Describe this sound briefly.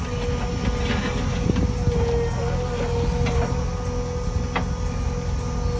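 JCB backhoe loader's diesel engine running steadily with a steady whine over it, while the backhoe bucket digs and swings, broken by several sharp clanks and clatters of stone and metal.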